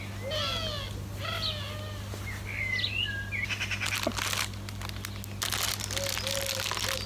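Outdoor bird calls, short curved chirps, in the first half. About three and a half seconds in, a spell of crinkling and rustling begins.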